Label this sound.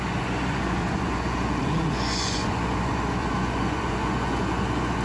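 tractor engine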